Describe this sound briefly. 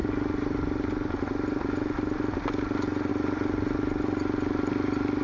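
A vehicle's engine running at a steady pitch while driving along a gravel road, with tyre and road noise underneath.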